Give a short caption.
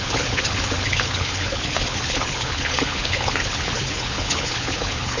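Steady rain sound: an even hiss scattered with many small drop ticks, holding level without a break.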